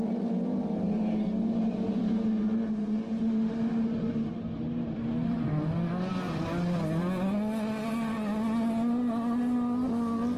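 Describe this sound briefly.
Several autocross saloon-car engines racing at once on a dirt track. They rev hard, their pitch climbing and dropping again and again as the cars accelerate out of the corners and lift for the next ones.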